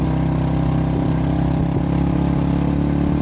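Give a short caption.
Motorbike engine running under way.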